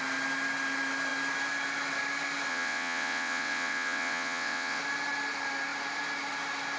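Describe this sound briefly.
Mondial L1200 1200 W six-blade blender motor running at speed, blending frozen strawberries with milk.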